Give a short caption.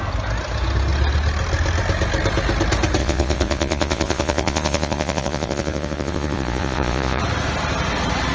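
Vintage tractor engines running as a line of tractors drives slowly past.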